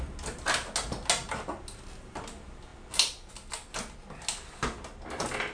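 Irregular plastic clicks and snaps from a microwave oven door as its cover is pried and worked open with a spatula, with a sharper crack about three seconds in.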